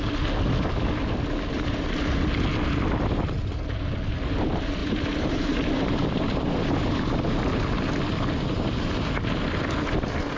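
Mountain bike on Continental Cross King tyres rolling steadily over gravel and dry leaves, with wind noise on the microphone and a faint steady hum underneath.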